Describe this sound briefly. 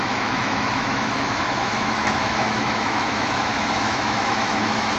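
Rear-loader garbage truck's diesel engine running steadily while it stands at a loading stop, a constant drone without distinct knocks.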